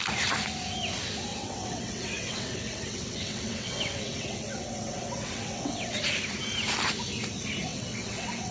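Pages of a spiral notebook being turned by hand, with a rustle of paper about half a second in and another around seven seconds in, over birds chirping repeatedly.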